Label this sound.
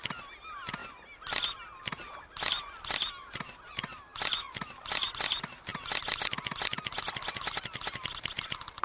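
camera shutter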